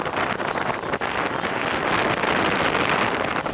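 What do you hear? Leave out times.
Steady wind buffeting the microphone on the open deck of a small sailboat under way, with indistinct voices of people talking underneath.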